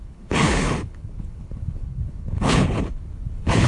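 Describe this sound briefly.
A person breathing close to the microphone: four short, loud breaths in two pairs.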